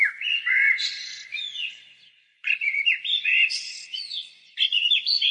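Songbird singing in three phrases of quick, sweeping chirps, each about two seconds long with brief silent gaps between them.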